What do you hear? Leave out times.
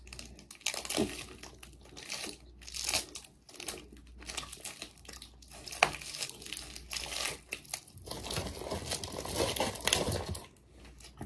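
Plastic wrapper of a caramel stick candy crinkling and tearing as it is unwrapped and handled, in irregular crackles.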